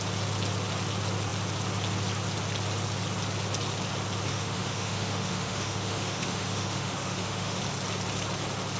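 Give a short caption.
Steady recorded rain falling, with a few low steady tones underneath: the binaural beat frequencies.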